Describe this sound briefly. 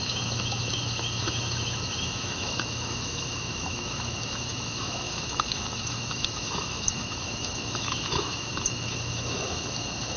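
Steady chorus of crickets and other night insects trilling.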